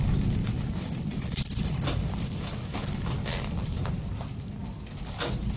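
Plastic courier mailer bag crinkling in short, scattered bursts as it is handled and opened, over a steady low rumble.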